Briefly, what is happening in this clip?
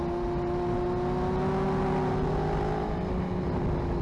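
Aprilia Tuono V4R's V4 engine, heard onboard while riding.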